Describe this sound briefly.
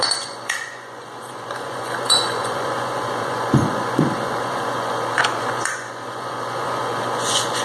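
Scattered clicks, taps and knocks of Mitsubishi M000T20873 starter-motor parts being handled and taken apart by hand: the aluminium drive-end housing, pinion clutch and plastic shift fork rattling against one another and the table.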